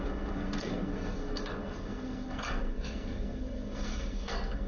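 A handful of short knocks and clatters from objects being handled on a lab bench, over a steady low hum.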